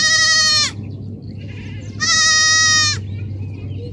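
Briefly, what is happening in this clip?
Goat kids bleating.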